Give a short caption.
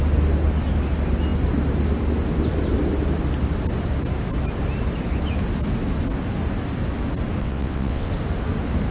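Forest ambience.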